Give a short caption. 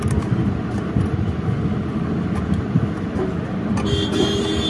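Small metallic clicks and scrapes of a screwdriver and fingers working the terminal nuts on an electric iron's heating-element posts, over a steady low background hum.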